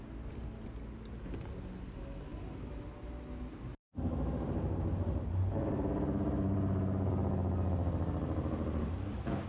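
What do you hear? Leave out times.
Motor vehicle engine running nearby.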